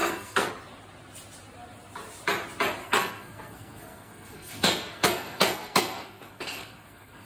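Sharp knocks struck in quick runs of three or four, about three a second, with pauses of a second or two between runs; the last is a single knock.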